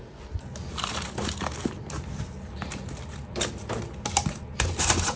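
Hands scooping and packing moist potting mix into small plastic pots. Irregular rustling and scraping of the soil with light clicks, coming in a few clusters, busiest in the second half.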